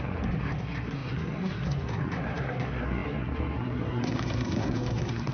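Piston-engined propeller aircraft droning steadily overhead, with a low even engine hum and faint crackle on top.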